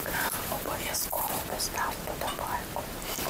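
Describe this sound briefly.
A woman whispering quietly.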